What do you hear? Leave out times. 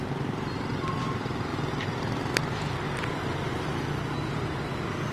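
Steady city street traffic: cars and motorbikes running and passing on a busy road.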